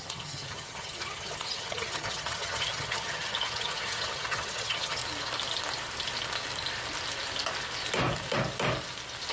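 Onions and freshly added pickled ginger sizzling in a frying pan, a steady hiss, with a few louder knocks near the end as a hand works over the pan.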